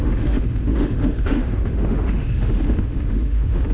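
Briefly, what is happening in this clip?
Wind buffeting the microphone over the rolling and rattling of a mountain bike ridden along a trail, with frequent short knocks from the bike over rough ground.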